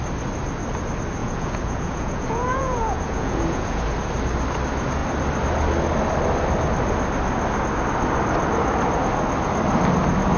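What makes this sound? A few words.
kitten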